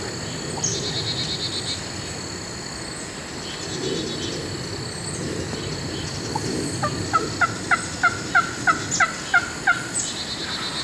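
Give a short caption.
Wild turkeys calling.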